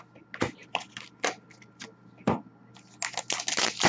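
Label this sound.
card pack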